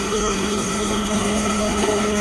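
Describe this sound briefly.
Lathe running steadily with a steady hum, spinning an Alumilite resin pen blank on a mandrel while a turning tool takes a cutting pass and peels off plastic shavings.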